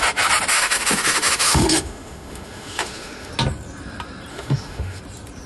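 Wooden pizza peel scraping and rubbing on the stone of a Roccbox pizza oven as the pizza is slid off it, a rasping rub for about two seconds that stops abruptly. A few faint knocks follow.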